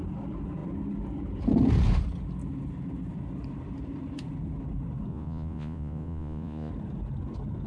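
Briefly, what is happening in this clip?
Inside the cabin of a 2007 Subaru Tribeca B9 driving over a rough road.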